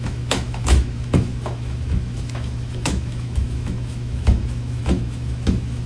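Plastic cage wall sections clicking and knocking as their pegs are pressed into the holes by hand, in about seven separate light knocks at irregular intervals.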